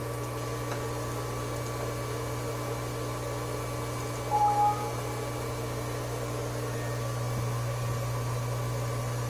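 Steady electrical hum of an idle CNC router setup and its desktop computer, before the cut starts. About halfway through, a short double beep sounds.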